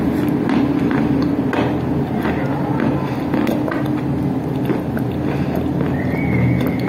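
Chewing a mouthful of chalk pieces in kaolin clay: a handful of irregular, sharp crunches spread over several seconds.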